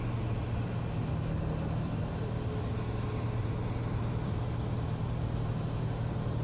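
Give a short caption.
Cessna 172's piston engine and propeller droning steadily in cruise, heard inside the cabin, with a constant low hum and the hiss of air over the airframe.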